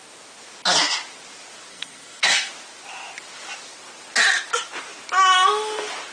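Three short breathy bursts, about a second and a half apart, then near the end a baby's brief pitched vocal sound that wavers in pitch.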